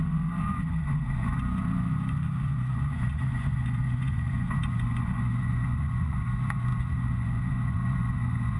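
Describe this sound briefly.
Engine of an open-top, Seven-style lightweight sports car driven hard on a race track, heard from the open cockpit: a steady high-revving note that drops and climbs again a few times as the driver lifts off and shifts for corners, over constant wind and road noise.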